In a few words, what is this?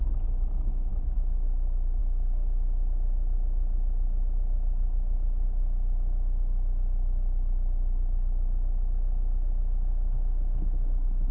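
car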